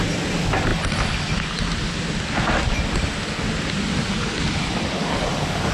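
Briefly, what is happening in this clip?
Footsteps of a runner descending a rocky trail: irregular scuffs and clicks of shoes on stones and loose ground. Under them is a steady hiss and low rumble of wind and motion on a body-worn camera's microphone.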